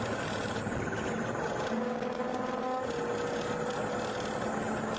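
Steady engine and road noise of a car driving at highway speed, heard from inside the cabin.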